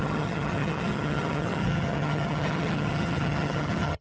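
Komptech Terminator xtron mobile shredder running under load, its Caterpillar diesel engine and shredding rotor making a steady, loud mechanical noise as it grinds waste wood.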